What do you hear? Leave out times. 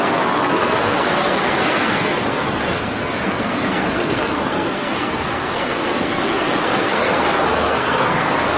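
Ocean surf.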